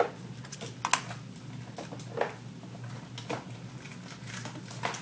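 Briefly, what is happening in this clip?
Irregular small clicks and taps of an opened iPhone 4S and its small internal parts being handled and worked on by hand, about ten scattered clicks over a low steady hum.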